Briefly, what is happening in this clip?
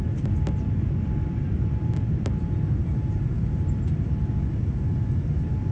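Jet airliner cabin noise during the climb after takeoff: a steady low rumble of engines and rushing air, with a faint steady whine above it.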